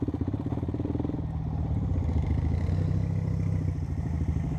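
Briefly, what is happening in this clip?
ATV engine running under the rider's throttle over muddy ground, a steady rapid pulse of firing strokes.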